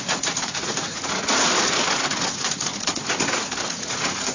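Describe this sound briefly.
Footsteps on thin swamp ice, the ice cracking and crunching underfoot in irregular clicks and snaps.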